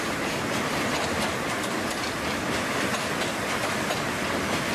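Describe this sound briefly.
Freight train of covered hopper wagons rolling past at steady speed.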